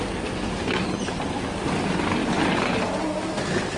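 Hard-shell rolling suitcase wheels rattling and clicking over the escalator landing and the station floor, over the steady background noise of a busy railway station.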